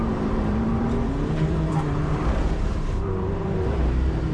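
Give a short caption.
BMW 120d race car's four-cylinder turbodiesel engine heard from inside the cabin at racing speed. The engine note rises repeatedly under acceleration and drops at gear changes and braking.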